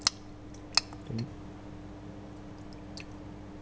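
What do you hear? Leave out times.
Four sharp clinks of a steel mixing bowl knocking against small ceramic bowls as a thick panna cotta mixture is poured into them, over a steady low hum.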